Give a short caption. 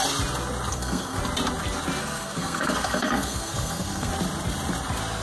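Beaten eggs sizzling in butter in a frying pan, with a spatula scraping and knocking against the pan about a dozen times.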